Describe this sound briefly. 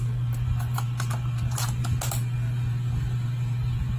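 Sharp plastic clicks and snaps as the laptop's bottom access cover is pressed back into place and fastened, over a steady low hum.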